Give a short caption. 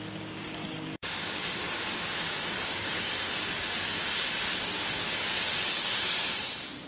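Outdoor city ambience.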